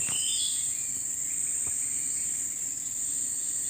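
Steady, high-pitched drone of forest insects, with a short bird call about half a second in.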